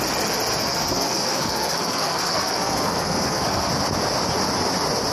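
Outdoor ambience of a summer day: a steady, high-pitched insect drone, a cicada chorus, over a low wash of general background noise.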